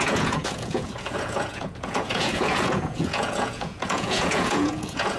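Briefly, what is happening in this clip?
Recoil starter of a 6.75 HP Briggs & Stratton pressure-washer engine pulled several times, the rope whirring out and the engine turning over without starting.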